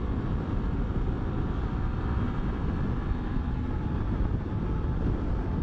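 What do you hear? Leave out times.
Honda XRE300 motorcycle's single-cylinder engine running at highway speed and pulling steadily as the bike speeds up, mixed with a low, even rush of wind over the microphone.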